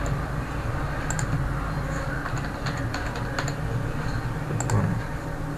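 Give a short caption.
Computer keyboard keys pressed in irregular keystrokes.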